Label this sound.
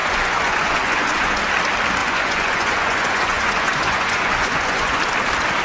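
applause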